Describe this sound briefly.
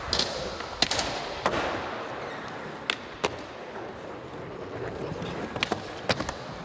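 Skateboard wheels rolling on a smooth concrete floor, a steady rumble, broken by about eight sharp clacks of the board striking the ground.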